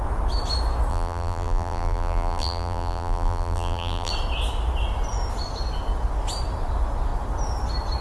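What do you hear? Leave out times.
Several wild birds chirping and calling on and off, short high notes scattered throughout, over a steady outdoor noise bed with a low rumble.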